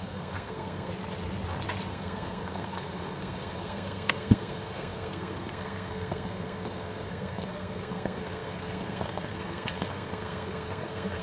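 Besan pakoras deep-frying in hot oil in a kadhai, as a fresh batch of batter goes in: a steady sizzle with scattered crackles. A single sharp knock about four and a half seconds in.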